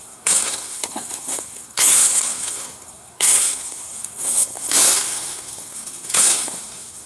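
Footsteps crunching through dry grass and bramble stems: about five crackling steps, roughly a second and a half apart, each starting sharply and fading.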